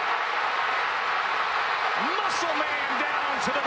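Loud, steady stadium crowd cheering through a long touchdown run on a televised football broadcast. A commentator's voice rises over the crowd about halfway through.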